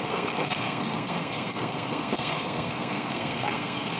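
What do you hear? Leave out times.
Miniature schnauzer running over grass toward the microphone: mostly faint, with a few soft light taps.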